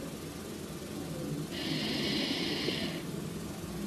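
A single slow breath, about a second and a half long, near the middle, heard as a soft hiss; otherwise a quiet room.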